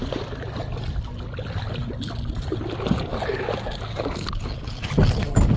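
Bluefish thrashing and splashing at the water's surface while being hand-lined up to the side of the boat.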